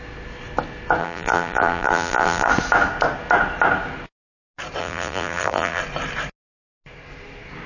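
Stone roller (nora) knocking down on a stone grinding slab (shil) to crush whole peanuts, seeds and ginger: about a dozen sharp, ringing strikes, roughly three a second. Then comes a stretch of the roller rasping as it grinds the spice mix into a paste.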